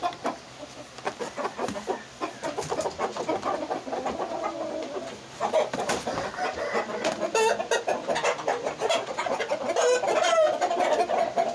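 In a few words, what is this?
rooster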